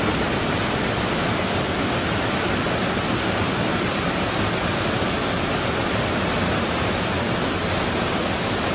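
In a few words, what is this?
waterfall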